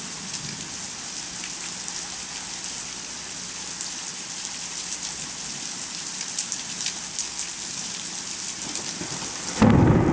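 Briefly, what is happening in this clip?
Steady rain falling.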